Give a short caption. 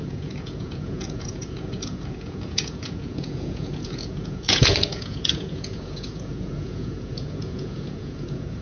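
Plastic clicks and snaps from a Transformers Masterpiece MP-39 Sunstreaker figure's hinged panels and joints being moved by hand.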